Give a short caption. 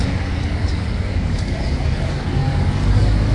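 Road traffic passing on the highway.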